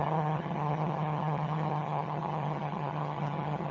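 Interior noise of a Jakarta MRT train car under way: a steady rumble of wheels on rail with a steady low hum underneath.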